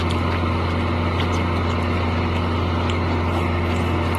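A steady low hum, with a few faint mouth clicks from someone chewing a mouthful of food.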